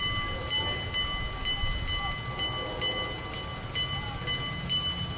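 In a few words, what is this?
bell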